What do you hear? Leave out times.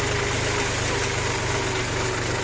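Diesel farm tractor engine running at a steady speed, heard close up from the driver's seat as the tractor drives along a dirt track.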